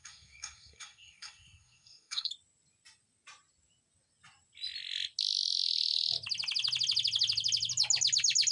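Young domestic canary singing: scattered soft chirps, then about halfway a loud buzzy note and a long, rapid rolling trill that stops just at the end.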